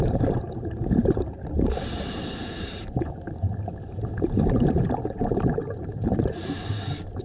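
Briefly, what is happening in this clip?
A scuba diver breathing through a regulator underwater.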